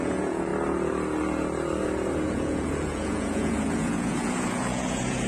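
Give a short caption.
Motorcycle engine running and revving.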